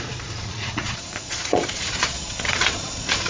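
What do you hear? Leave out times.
Paper rustling and crinkling in a few short handlings as a letter is taken out and unfolded.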